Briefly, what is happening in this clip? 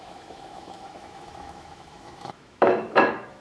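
Kitchen sounds around a glass electric tea kettle: a clunk.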